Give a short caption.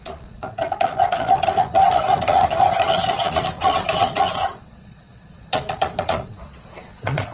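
Ground coffee being spooned from a foil coffee bag into a copper cezve.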